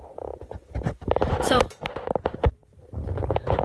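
A boy's voice saying "so" among rubbing noise and sharp clicks from a handheld phone's microphone, with a brief quiet gap shortly before the end.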